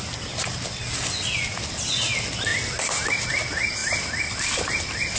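Footsteps crunching through leaf litter and twigs, with a sharp snap about two and a half seconds in. Behind them a songbird sings: a couple of falling whistles, then a quick run of about nine short rising notes.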